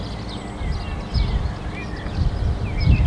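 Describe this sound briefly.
Outdoor ambience of birds chirping and singing.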